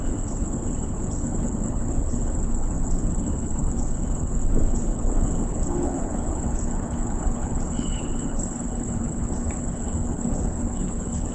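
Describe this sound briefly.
Steady high-pitched chorus of crickets and other night insects in late-summer woods.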